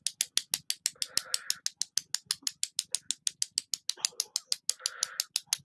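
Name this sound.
paintbrush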